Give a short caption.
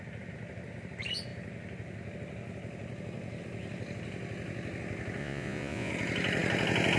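Small birds chirping now and then over a steady low drone.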